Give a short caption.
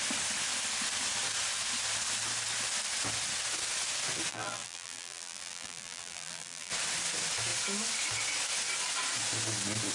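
Peach halves sizzling on a hot steel fire-plate griddle.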